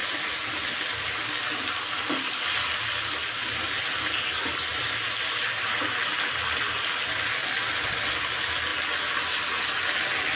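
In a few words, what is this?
frying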